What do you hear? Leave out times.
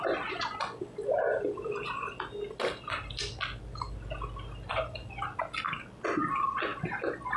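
Close wet chewing and lip-smacking of people eating with their hands, with many small irregular clicks and smacks.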